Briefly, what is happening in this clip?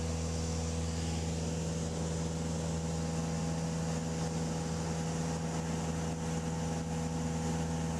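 Piston engine and propeller of a single-engine high-wing light aircraft droning steadily in cruise, heard from inside the cabin.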